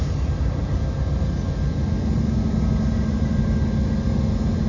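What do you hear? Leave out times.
A freight train rolls past with a steady low rumble and a couple of clanks.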